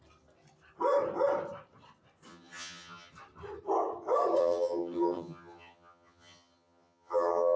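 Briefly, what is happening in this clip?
A dog barking.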